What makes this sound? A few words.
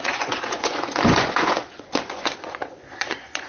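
snack bag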